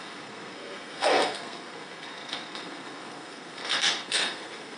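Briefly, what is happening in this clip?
Hard plastic toy parts being fitted and pegged together by hand: about six sharp clicks and clacks.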